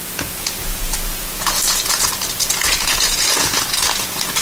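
A trading-card pack's foil wrapper being torn open and crinkled: a few light clicks, then crackling from about one and a half seconds in, loudest near the end.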